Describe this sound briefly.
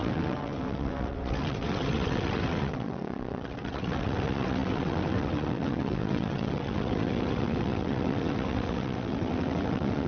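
Douglas AD-4 Skyraider's Wright R-3350 eighteen-cylinder radial engine idling with the propeller turning.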